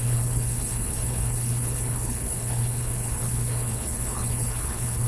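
Steady low electrical hum with a faint high hiss, unchanging throughout, with no other sound on top.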